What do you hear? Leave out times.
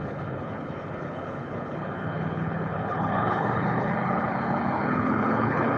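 KTM 890 Duke GP's parallel-twin engine heard from the rider's seat under a steady rush of wind. It runs evenly through a bend.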